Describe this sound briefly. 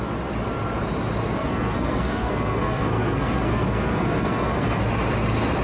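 Running noise inside a JR E233-7000 series electric train.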